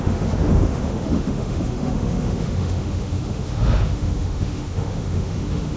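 Heavy rain with low thunder rumbling throughout, swelling into a louder roll about three and a half seconds in.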